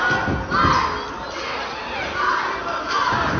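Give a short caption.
Basketball bouncing on a hardwood gym floor during live play, the thuds echoing in a large gymnasium over a steady murmur of crowd voices.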